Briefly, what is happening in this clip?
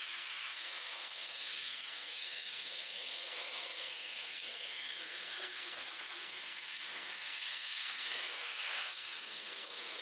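Harbor Freight air-powered engine cleaning gun spraying degreaser onto a small-block 350 engine block: a loud, steady hiss of compressed air and spray that starts suddenly.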